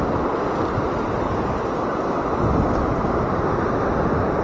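Surf washing steadily onto the beach, with wind rumbling on the microphone.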